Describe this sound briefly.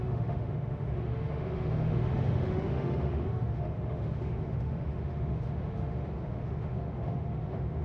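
Kenworth W900L semi truck's diesel engine running under way, a steady low drone with road noise that swells and eases a little as the truck gets moving.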